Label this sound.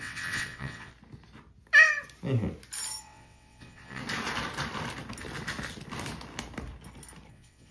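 cat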